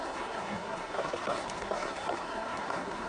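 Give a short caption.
Pencil drawing on paper: faint scratching with a few light ticks as the lead meets the sheet, over a steady background hum.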